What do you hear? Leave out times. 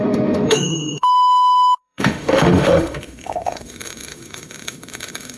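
A sharp clunk.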